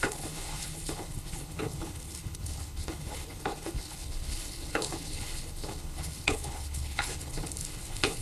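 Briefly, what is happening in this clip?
Wooden spatula stirring and scraping a vegetable and chicken stir-fry in a non-stick kadai, over a light frying sizzle. Irregular soft scrapes and taps.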